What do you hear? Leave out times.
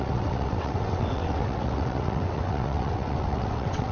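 Steady rumble of highway traffic, cars and trucks crossing a steel arch bridge, with a constant low hum underneath.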